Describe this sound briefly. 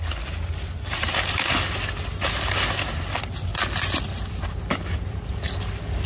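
Corn being harvested by hand: ears snapped and torn off the stalks, with dry leaves and husks rustling.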